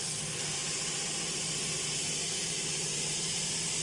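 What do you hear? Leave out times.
Stone-cutting machinery running.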